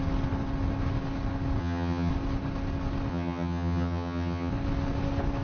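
Suzuki GSX-R sportbike engine running at a steady pitch while cruising at highway speed, with wind rumbling on the microphone.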